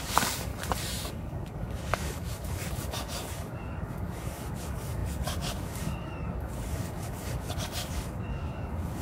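A knife slicing sausage on a wooden cutting board: faint scraping with a few light taps of the blade on the board, the last one near the end the loudest, over a steady low rumble.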